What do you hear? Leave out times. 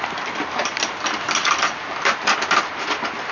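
Rummaging through a container of makeup: plastic cases, tubes and brushes clicking and clattering against each other in irregular bursts.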